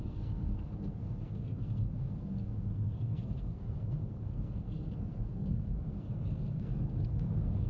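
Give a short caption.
Car driving at about 40 mph on a snow-covered road, heard from inside the cabin: a steady low rumble of tyres and engine, with a few faint scattered clicks.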